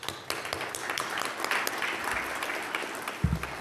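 Audience applause led by sharp claps close to the microphone, about four to five a second for the first two seconds. The applause then thins to a soft patter and dies away.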